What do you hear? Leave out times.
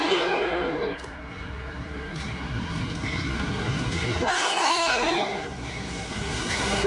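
The air horn of the lead Illinois Central–painted diesel locomotive sounds four blasts, long, long, short, long, the grade-crossing signal. Under it runs the growing rumble of the approaching freight train.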